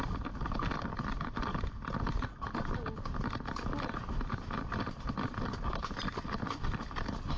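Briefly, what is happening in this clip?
A ridden pony's hoofbeats, a run of irregular knocks, over a heavy steady rumble of wind and movement on the GoPro's microphone.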